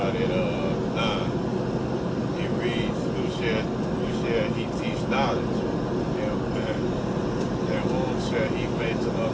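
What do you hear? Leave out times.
Steady road and engine noise inside a moving car, heard from the cabin, with faint voice-like sounds now and then.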